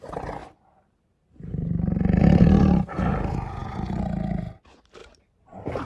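Recorded tiger roar from Google's 3D augmented-reality tiger, played by the phone: one long roar starting about one and a half seconds in and lasting some three seconds, then a second roar starting about five and a half seconds in.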